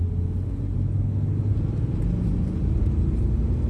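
Steady low rumble of a car's engine and tyres on the road, heard from inside the cabin while driving at a steady speed.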